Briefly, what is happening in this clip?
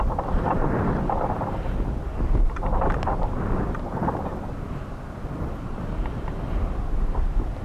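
Wind buffeting the microphone of a camera on a rising high-altitude balloon payload.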